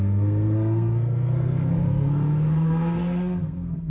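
Subaru Impreza WRX's turbocharged flat-four engine pulling under acceleration, its note rising steadily, then easing off briefly about three and a half seconds in before picking up again.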